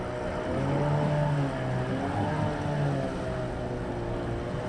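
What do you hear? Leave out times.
Car engine running, its revs rising and falling again and again.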